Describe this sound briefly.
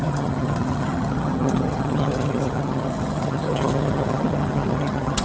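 A steady engine drone, holding one pitch throughout, over rough low rumble, with a few faint voices.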